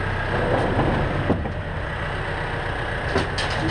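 A vehicle engine idling steadily, with sharp metallic knocks as the aluminium soapbox cart is handled: one about one and a half seconds in and a quick cluster near the end.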